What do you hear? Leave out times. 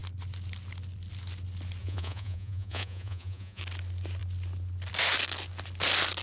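A hedgehog scrabbling on a kitchen scouring sponge: dry crackly scratching and rustling.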